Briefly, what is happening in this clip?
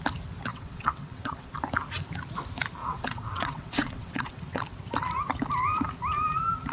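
Border collie licking her newborn puppy clean, with many short wet smacking clicks from her tongue.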